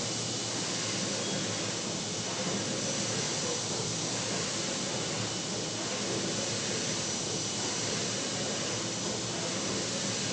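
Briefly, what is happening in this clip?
UV flatbed printer running while printing: a steady loud whir of fans and machinery.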